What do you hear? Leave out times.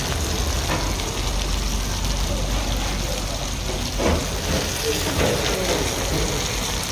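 Whole masala-coated red snapper frying in oil on a flat tawa griddle: a steady sizzle with scattered small crackles.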